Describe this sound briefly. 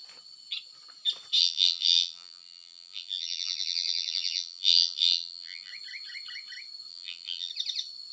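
Asian paradise flycatcher calls played from an MP3 lure to draw the bird to bird-lime sticks.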